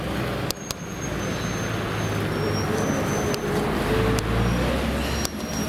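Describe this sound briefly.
Urban road traffic running past: a steady low engine rumble with a faint, slowly rising whine.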